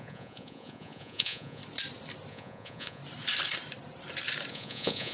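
Handling noise from a thin sheet-metal saw edge guide being fitted on its plastic bag: two sharp clicks about half a second apart, then several short bursts of plastic crinkling.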